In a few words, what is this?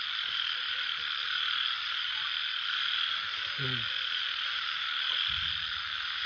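night chorus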